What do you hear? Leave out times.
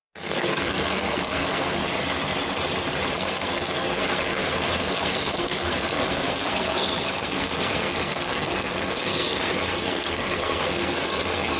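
Fish curry simmering and bubbling in a metal pot as its gravy cooks down, a steady bubbling hiss.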